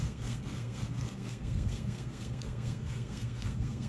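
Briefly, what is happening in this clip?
Black plastic wrapping around a hongdukkae roll of dyed cloth crinkling and rubbing as bare feet tread and roll it on a bamboo mat, in a quick, even rhythm of rustling strokes. Treading the roll like this smooths and flattens the cloth.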